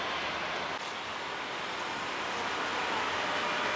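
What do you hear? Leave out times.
Steady noise of busy city traffic.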